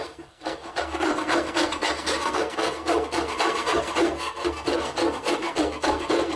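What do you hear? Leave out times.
A flat steel scraper scraping thick rust off a steel knife blade in repeated strokes.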